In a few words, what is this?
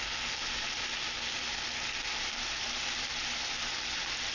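frying meat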